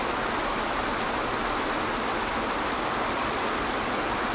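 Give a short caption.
Waterfall pouring into a pool: a steady, unbroken rush of falling water.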